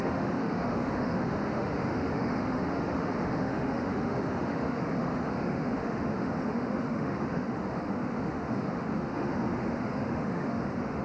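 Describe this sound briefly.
Steady engine and tyre noise of a car driving along a road, heard from inside the cabin.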